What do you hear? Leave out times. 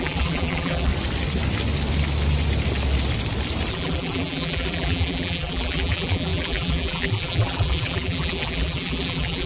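Steady splashing of a row of small vertical fountain jets falling back into a shallow pool.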